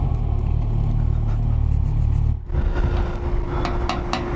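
Kawasaki Versys 1000's inline-four engine running at road speed, with a steady low rumble and wind noise. After a sudden cut about two and a half seconds in, a gas-station fuel pump hums steadily with several sharp clicks as the tank is filled.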